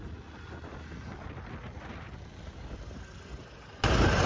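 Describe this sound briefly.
Wind buffeting the microphone and road noise while riding a two-wheeler through traffic.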